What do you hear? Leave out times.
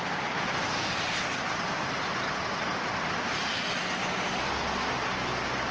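Steady road traffic noise: engines running and vehicles passing.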